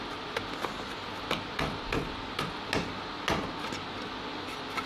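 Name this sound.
wooden box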